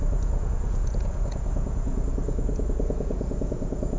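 Police helicopter overhead, its rotor making a steady, low chop that slowly fades as it flies off.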